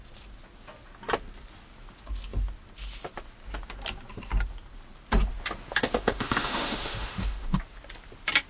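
Kitchen knife and hands at a cutting board: scattered taps and clicks as sliced pork belly is laid into a metal pan and the knife is set down. Then a plastic food bag rustles and crinkles for a couple of seconds, with a last sharp click near the end.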